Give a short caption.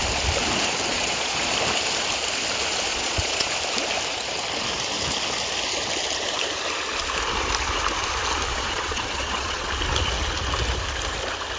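Steady rushing, splashing water with an intermittent low rumble.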